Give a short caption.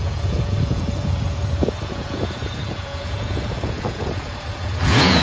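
Honda GL1800C Valkyrie's flat-six engine idling steadily.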